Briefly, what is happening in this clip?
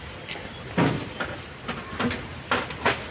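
Dogs play-fighting.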